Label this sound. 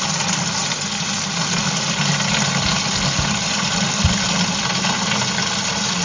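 water filling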